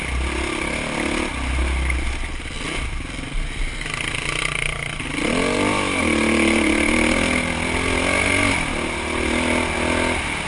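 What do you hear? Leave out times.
Honda CRF450X dirt bike's four-stroke single-cylinder engine riding trail, its revs rising and falling over and over as the throttle is worked, with several louder bursts of throttle.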